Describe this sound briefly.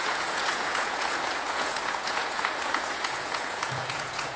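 Audience applauding.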